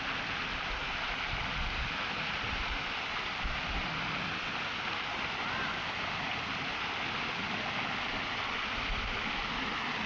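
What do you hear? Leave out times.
Water from the small jets of a round stone park fountain splashing steadily into its basin.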